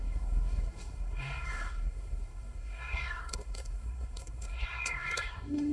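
A domestic cat meowing three times, the last call the longest, with a few sharp clicks from a door handle being worked.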